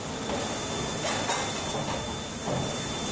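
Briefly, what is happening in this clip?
Dishes, trays and plastic racks clattering and knocking in a stainless steel sink during hand dishwashing, in irregular bursts over a steady mechanical hum.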